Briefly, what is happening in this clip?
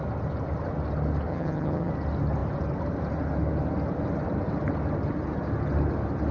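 Water rushing and lapping along the hull of a moving electric boat: a steady wash of water noise over a low rumble.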